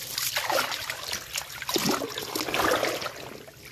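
Shallow water splashing and trickling in irregular bursts, heaviest in the middle and easing off near the end.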